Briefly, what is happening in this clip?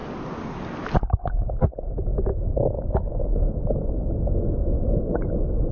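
Shallow river water rushing over stones.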